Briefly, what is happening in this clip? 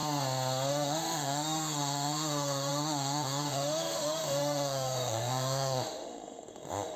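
Chainsaw cutting into a rubber tree trunk. It starts quieter.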